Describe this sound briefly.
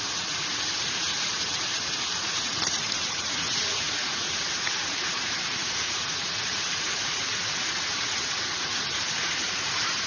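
Small jungle waterfall and water running over rocks.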